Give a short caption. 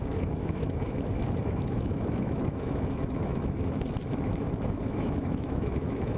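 A mountain bike ridden along a trail: a steady, loud rush of wind on the microphone over the bike's rolling noise, with a few brief knocks.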